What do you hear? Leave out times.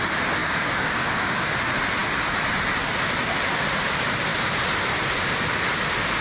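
Waterfall cascade: water rushing steadily over smooth rock and between boulders in a continuous, even rush.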